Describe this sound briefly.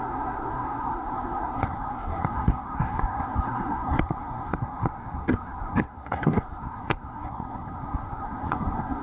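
Coypu chewing grass stems.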